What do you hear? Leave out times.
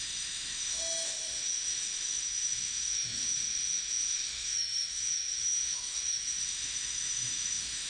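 NSK Presto air-turbine carving handpiece running with a steady high-pitched whine, like a dentist's drill, as its bit works the wood of a rifle buttstock. The pitch dips slightly now and then as the bit bears on the wood.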